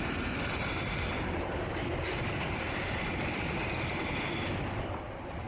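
Steady outdoor ambient noise, a broad rumble and hiss with no distinct events, easing a little in level about five seconds in.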